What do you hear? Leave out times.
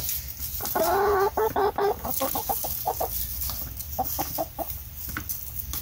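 A flock of hens clucking, with a few short bursts of calls, while pecking at grapes: many quick taps of beaks on a plastic plate.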